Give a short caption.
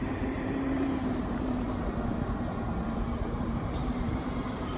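Steady outdoor rumble of passing road vehicles and distant machinery.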